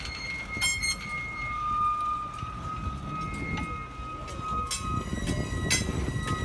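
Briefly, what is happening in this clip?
Steel passenger coaches rolling slowly past: a low rumble from the wheels and trucks.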